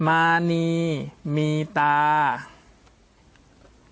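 A man reading Thai aloud slowly, word by word, in long drawn-out syllables: "Mani mi ta".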